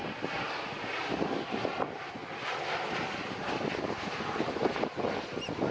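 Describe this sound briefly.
Twin turbofan engines of an Embraer E-Jet airliner on final approach, a steady jet roar with a faint whine as it passes and descends to the runway.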